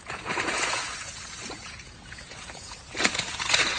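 A hooked fish splashing and thrashing at the water's surface while being fought in on a rod: one burst of splashing about half a second in, then a second, louder one near the end that starts with a sharp slap.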